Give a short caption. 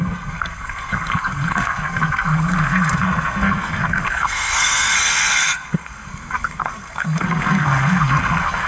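A scuba diver breathing through an open-circuit regulator underwater.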